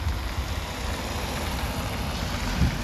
Soundscapes > Urban
A bus passing the recorder in a roundabout. The sound of the bus tires and the sound of the bus engine can be heard. Recorded on a Samsung Galaxy A54 5G. The recording was made during a windy and rainy afternoon in Tampere.
engine, bus, passing